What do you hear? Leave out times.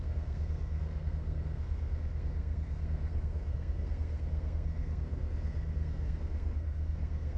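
A diesel engine idling with a steady low rumble, heard from inside a vehicle cab.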